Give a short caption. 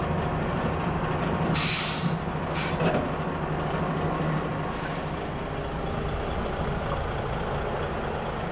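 DAF XF tractor unit's diesel engine running as the tractor pulls forward clear of its parked semi-trailer.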